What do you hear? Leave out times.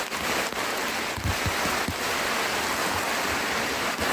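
Heavy rain falling.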